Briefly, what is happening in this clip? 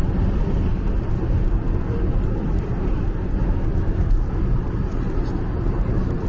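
Steady road noise inside a moving car: a low rumble of tyres and engine heard from the cabin.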